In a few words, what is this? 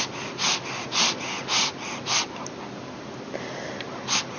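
baby sniffing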